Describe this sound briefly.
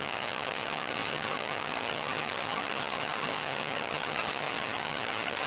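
Heavy rain pouring down: a loud, steady, even hiss with no letup.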